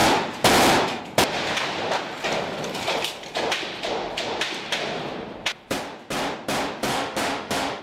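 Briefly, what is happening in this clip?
Rifle gunfire echoing inside a ruined building: single shots and bursts.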